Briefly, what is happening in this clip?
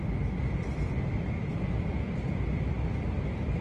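Boeing 777-300ER cabin noise: a steady, deep rumble of engines and airflow.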